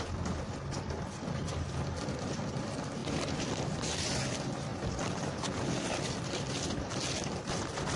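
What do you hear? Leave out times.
Thin plastic bag film rustling and crinkling as it is handled and twisted, with scattered light taps and clicks.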